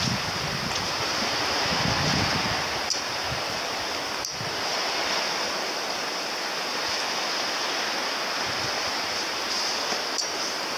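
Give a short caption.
Steady outdoor hiss of wind and the nearby sea, broken by a few sharp clicks.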